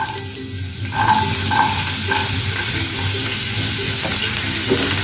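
Chopped garlic sizzling in hot oil in a nonstick kadhai, the sizzle growing louder about half a second in, with a few faint ticks.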